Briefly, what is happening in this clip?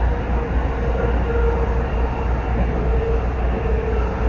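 JR West 221 series electric train running, heard from on board: a steady low rumble of wheels on rail.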